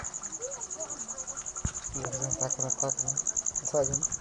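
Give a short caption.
Cricket chirping in a steady, fast, high-pitched trill, with a few soft knocks from handling under it.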